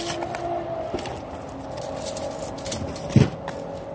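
Aluminium foil crinkling and rustling under hands as a whole fish is stuffed with vegetables, with scattered sharp crackles and one dull thump about three and a half seconds in.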